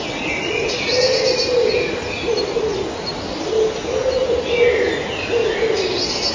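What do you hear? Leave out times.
Forest birdsong.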